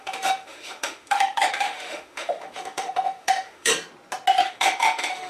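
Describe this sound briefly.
A spoon scraping and knocking condensed cream of chicken soup out of a tin can into a steel pot: many quick metallic clinks and taps, some leaving a short ring.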